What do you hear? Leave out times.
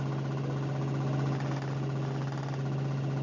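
Helicopter cabin noise from inside the cabin.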